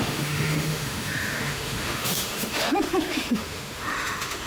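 Crows cawing now and then, with a few sharp clicks and short knocks about two to three and a half seconds in.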